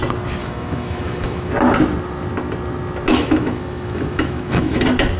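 Felt-tip marker scratching across paper in short strokes near the start, then a few light knocks about one and a half and three seconds in.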